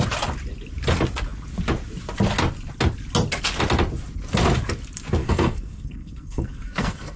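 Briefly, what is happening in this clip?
Irregular knocks, clicks and splashes of water as a squid handline is hauled in by hand over the side of a wooden outrigger boat and a squid comes up on its jig, over a low rumble.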